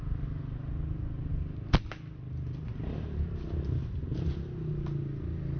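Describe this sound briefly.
Motorcycle engine running steadily in the background.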